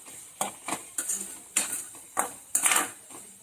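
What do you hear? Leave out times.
Spatula scraping and knocking against a metal pan while stirring fried onions, in a series of irregular strokes.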